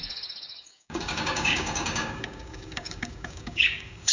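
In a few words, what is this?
animal calls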